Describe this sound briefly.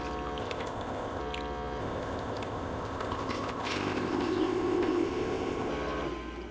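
Cuisinart single-serve coffee maker brewing: its pump hums steadily while coffee streams into the cup, with small ticks and drips. It gets louder briefly.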